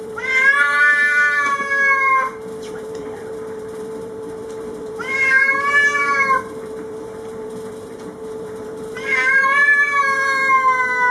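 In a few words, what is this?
cat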